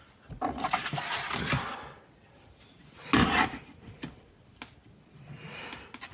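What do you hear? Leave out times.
Pencil scratching along a steel ruler on paper as guide lines are drawn, in two spells.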